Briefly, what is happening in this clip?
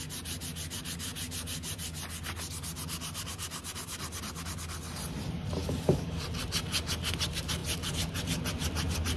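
Hand sanding a small carved wooden chair part with a folded sheet of sandpaper: quick, even back-and-forth rubbing strokes, taking the old finish off to prepare the wood for stain.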